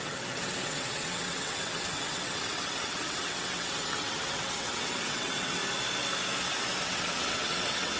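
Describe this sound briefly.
Robot vacuum cleaner running: a steady whirring hiss over a low motor hum.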